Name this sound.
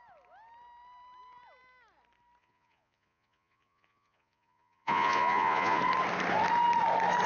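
applause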